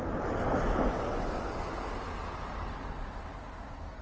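A passing road vehicle: a rush of traffic noise that swells about a second in, then slowly fades away.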